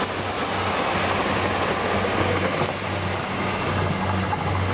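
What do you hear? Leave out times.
Class 142 Pacer diesel multiple unit running under diesel power.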